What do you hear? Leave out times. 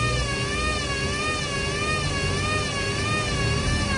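Hoover front-loading washing machine tumbling a wet carpet.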